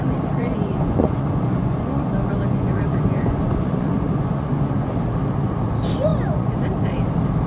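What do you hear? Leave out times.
Road and wind noise of a moving car heard from inside the cabin.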